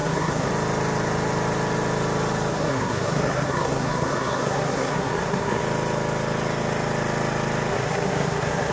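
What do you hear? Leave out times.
Briggs & Stratton 18.5 hp Intek engine on a Craftsman T130 riding mower, running steadily after its carburetor was ultrasonically cleaned to cure hard starting and surging.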